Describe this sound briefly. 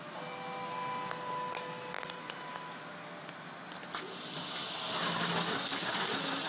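Machinery running with a steady hiss. It starts quieter, with a few short beeps and sharp clicks.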